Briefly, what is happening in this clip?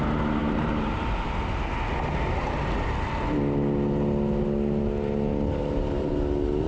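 Electric-converted Kawasaki KLX motorcycle cruising at about 90 km/h: a steady rush of wind and road noise.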